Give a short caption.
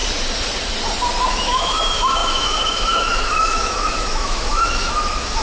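Several birds calling over a steady low hiss.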